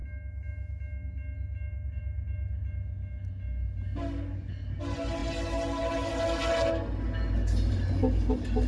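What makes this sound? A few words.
passenger train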